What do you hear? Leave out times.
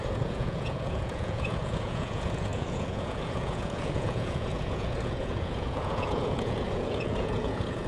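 Model diesel train running along its track: a steady whirring rumble with scattered light clicks from the wheels and rail joints.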